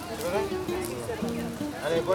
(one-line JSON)
{"title": "Lisbon, Largo Portas do Sol, an observation deck - man playing guitar", "date": "2013-09-26 14:58:00", "description": "a man playing guitar on an observation deck among tourists. another man blatantly trying to sell cheep bracelets and lavalieres. gusts of wind.", "latitude": "38.71", "longitude": "-9.13", "altitude": "44", "timezone": "Europe/Lisbon"}